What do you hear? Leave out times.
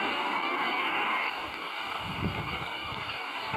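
Tecsun PL-450 portable receiver's speaker playing a weak mediumwave AM station on 846 kHz: faint speech buried in steady hiss and static.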